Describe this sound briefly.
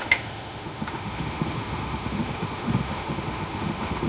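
Glass jars with metal lids clinking and knocking against each other and the aluminium pot as they are set in to be boiled: about a dozen sharp, irregular clinks over a steady low hum.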